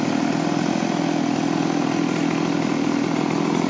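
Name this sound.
engine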